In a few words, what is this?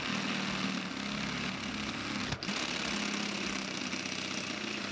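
motor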